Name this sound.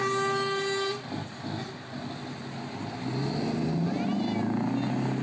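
truck horn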